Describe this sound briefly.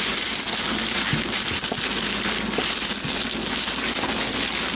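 Plastic food-prep gloves and a bamboo kimbap rolling mat rustling and crinkling steadily as a kimbap roll is rolled and squeezed by hand, with a few soft clicks from the slats.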